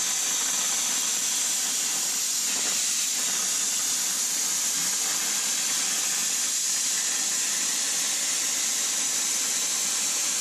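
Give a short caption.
ArcDroid CNC plasma cutter cutting through steel plate at full power: a loud, steady hiss of the plasma arc and its air jet.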